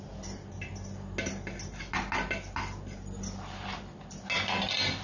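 Spoon and small steel plate clinking and scraping as spice powders are tipped into a plastic mixing bowl, a few light scattered clicks, with a louder clatter of steelware near the end.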